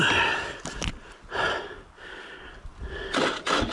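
A dirt bike rider breathing hard while the bike's engine is off, with a sharp knock about a second in and a quick run of knocks near the end.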